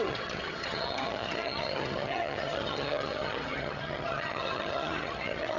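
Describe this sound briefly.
Sports hall full of voices, with coaches and spectators calling out.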